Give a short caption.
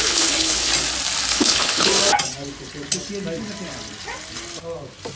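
Onions and spices sizzling in hot oil in a steel karahi, stirred with a spatula that scrapes and clicks against the pan.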